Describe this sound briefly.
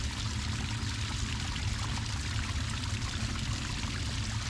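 Small cascade of water pouring steadily into sand, a continuous, unbroken rush of falling and splashing water.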